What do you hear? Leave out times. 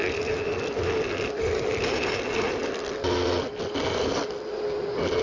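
Milling machine cutting a block of aluminium.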